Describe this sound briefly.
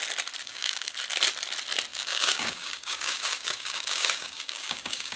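Plastic packaging crinkling and rustling as a parcel's plastic mailer bag and the clear plastic bag inside it are handled, with irregular sharp crackles.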